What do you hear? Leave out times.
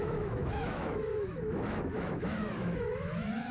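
Electric motors and propellers of an iFlight Nazgul Evoque F5 FPV quadcopter whining in flight, the pitch rising and falling with the throttle.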